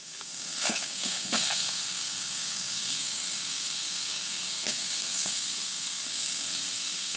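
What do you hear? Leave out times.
Steady hiss of compressed air from a pneumatic rivet gun pulling Avex pop rivets through aluminium sheet.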